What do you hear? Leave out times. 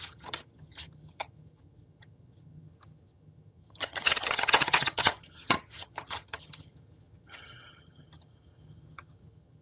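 Tarot cards being shuffled by hand.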